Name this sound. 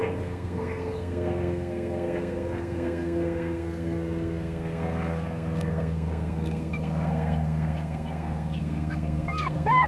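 puppy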